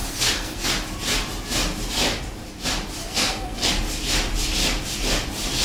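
Whiteboard marker writing on a whiteboard: a run of short rubbing strokes, about two or three a second.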